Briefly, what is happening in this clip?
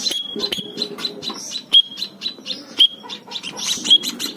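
Young hand-raised munia (emprit) chirping with repeated short high notes among a run of quick sharp ticks, as it flies to the hand and is fed from a syringe.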